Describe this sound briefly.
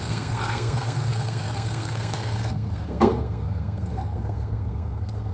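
Chili peppers and tomatoes sizzling in hot oil in a small saucepan as a spatula stirs them.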